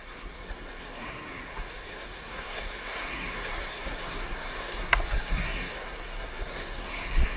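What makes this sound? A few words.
kayak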